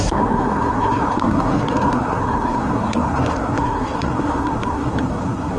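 Steady engine and road noise of a car driving slowly in city traffic, heard from inside the car through a dashcam, with a few faint ticks. The noise fades a little toward the end as the car slows.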